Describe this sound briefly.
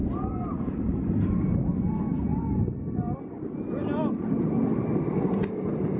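Steel hyper coaster train (Mako) running along its track: a steady rushing rumble.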